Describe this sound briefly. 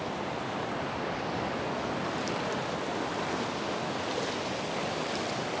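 Ocean surf: a steady rush of small waves breaking and washing up over the sand.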